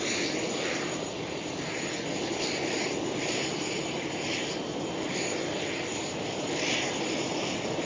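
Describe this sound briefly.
Business jet's engines running as it lands and rolls out on the runway: a steady, loud jet noise.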